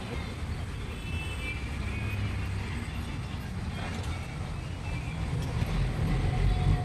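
Street traffic noise: a steady low rumble of passing vehicles that swells louder near the end.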